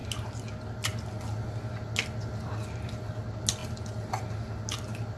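A person chewing a mouthful of corn dog close to the microphone with the mouth closed: scattered faint wet smacks and clicks, about one every second or so.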